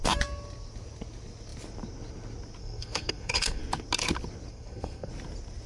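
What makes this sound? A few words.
air rifle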